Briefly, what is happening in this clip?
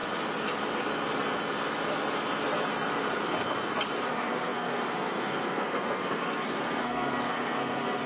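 Excavator's diesel engine running steadily.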